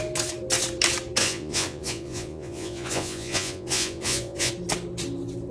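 A tarot deck being shuffled overhand in the hands: a steady run of short riffling, slapping strokes as packets of cards slide off the deck, about three a second.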